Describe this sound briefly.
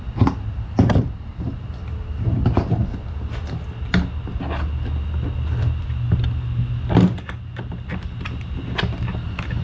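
Hands and tools working a small boat fuel-line fitting apart on a bench.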